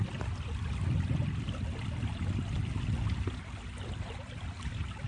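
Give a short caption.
Water trickling and lapping against the hull of a slowly moving boat.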